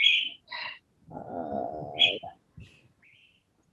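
A bird chirping a few short high notes, the last a faint rising one, over a drawn-out spoken "uh".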